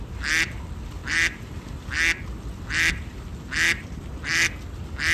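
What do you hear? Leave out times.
White domestic geese honking.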